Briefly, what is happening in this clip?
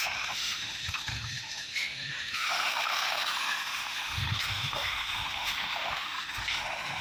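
Small plastic DC gear motor of a battery-powered toy tractor whirring as it drives, with its plastic wheels rolling over rough concrete. The sound is a gritty, rushing whirr that swells and fades as the toy moves, with a few light clicks.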